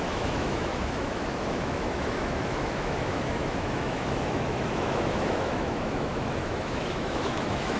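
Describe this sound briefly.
Sea waves breaking and foaming against a rocky shore.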